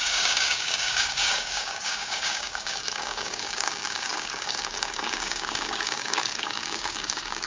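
Just-boiled water poured in a steady stream from a kettle into a stainless steel pot of sliced green plantain, splashing and gurgling as it fills; the pour grows gradually quieter.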